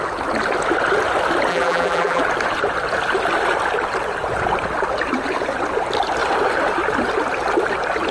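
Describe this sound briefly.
Shallow river water rushing and gurgling close by.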